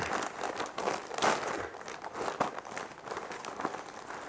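Plastic mailer bag crinkling and rustling as it is torn open by hand, in a run of irregular crackles, loudest about one and a half seconds in.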